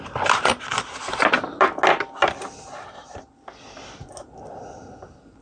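Cylindrical lithium-ion cells clattering as one is picked out of a cardboard box of loose cells and put in place for testing: a quick run of sharp clicks and knocks in the first half, then fainter rustling and handling noise.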